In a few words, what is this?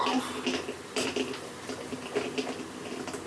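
polisher backing plate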